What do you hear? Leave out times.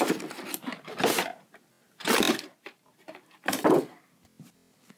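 Cardboard toy-box packaging being handled and pulled open: a stretch of dense crackling and rustling.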